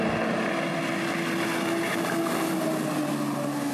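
Twin Mercury Diesel 6.7L six-cylinder turbodiesels driving a Buzzi 38 Stab Corsa powerboat at high speed, a steady engine drone mixed with the hiss of spray. The engine note falls gradually in the second half as the boat passes.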